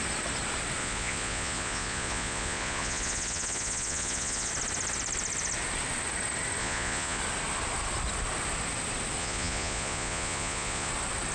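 Field insects calling: a steady high-pitched drone throughout, joined by a rapid, finely pulsed trill from about two and a half seconds in to about five and a half seconds in.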